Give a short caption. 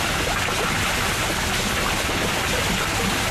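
Steady rush and trickle of running water, even and unbroken.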